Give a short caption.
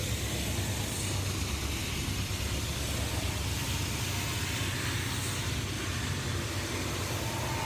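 Slow freight train passing close beneath: the low rumble of diesel locomotives.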